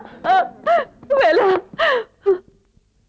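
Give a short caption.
A high-pitched voice wailing and crying out 'Vela!' in a series of short, anguished cries. A pause follows.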